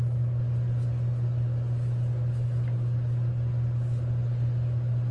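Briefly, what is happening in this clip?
A steady low hum that holds the same pitch and level throughout, with faint scattered clicks above it.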